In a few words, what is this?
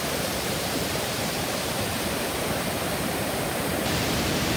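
air compressor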